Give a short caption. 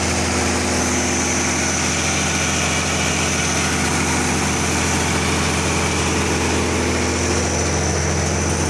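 Tractor-driven forage blower for filling a silo, running steadily at speed under the tractor's engine, a continuous low hum with a high whine over it.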